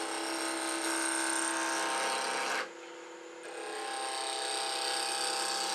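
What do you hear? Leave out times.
Wood lathe spinning a hardwood blank at about 2,000 rpm while a gouge rounds it: three long passes of loud cutting noise, with the lathe's steady hum between them.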